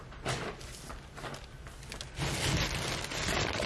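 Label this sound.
plastic bag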